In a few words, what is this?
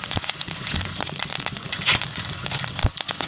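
frying oil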